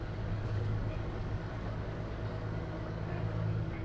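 Mitsubishi Fuso Aero Star city bus's diesel engine running steadily with a low, even hum, heard from inside the passenger cabin.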